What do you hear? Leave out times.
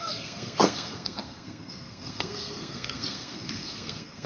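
Outdoor ambience: a steady high-pitched insect drone with scattered short, falling bird chirps.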